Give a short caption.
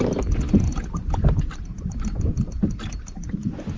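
Water and wind buffeting a kayak and its action camera, with uneven low thumps and many small sharp clicks.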